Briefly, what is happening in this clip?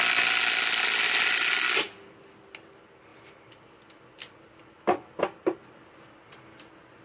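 A SKIL PWR CORE 20 cordless impact driver drives a 6-inch TimberLOK screw into timber.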